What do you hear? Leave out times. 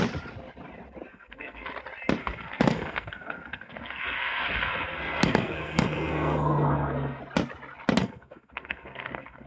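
Fireworks display.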